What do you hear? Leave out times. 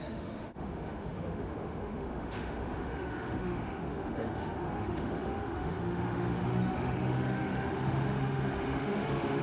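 Football players' shouts and calls across the pitch.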